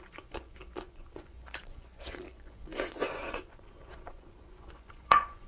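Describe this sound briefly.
Close-miked biting and chewing of spicy braised ox feet: wet mouth smacks and frequent small clicks.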